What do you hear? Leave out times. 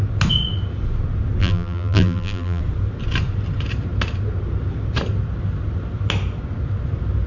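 Steel brick trowel tapping a freshly laid brick down into its mortar bed to bring it level under a spirit level.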